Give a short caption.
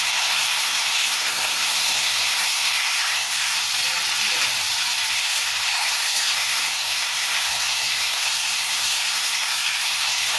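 Vegetables sizzling in hot mustard oil in a metal kadhai: a steady frying hiss, while a metal spatula stirs them.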